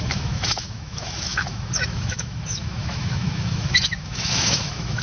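A series of short, high-pitched animal squeaks and chirps, about half a dozen of them, some gliding in pitch, over a steady low rumble, with a brief hiss a little before four and a half seconds in.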